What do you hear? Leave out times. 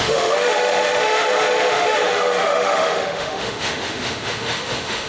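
Steam locomotive running with a fast, steady chuffing rhythm and a hiss of steam.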